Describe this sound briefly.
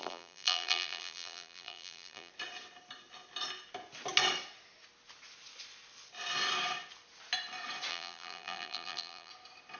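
Steel parts knocking and scraping on a steel plate and bench top: a nut and pliers clink against the plate several times with a ringing metallic tone.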